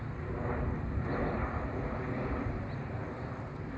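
Boeing 737-700 jet on approach passing overhead, the steady rumble of its CFM56-7B turbofan engines fading slightly as it moves away.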